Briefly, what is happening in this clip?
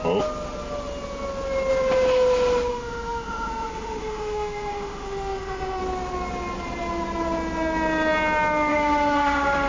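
Fire truck siren winding down, its pitch falling slowly and steadily as it coasts to a stop.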